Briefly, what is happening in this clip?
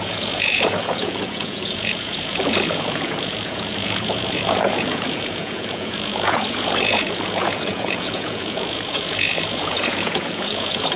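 Homemade radio-controlled fishing boat under way: its motor runs steadily while water churns in its wake and slaps against the hull.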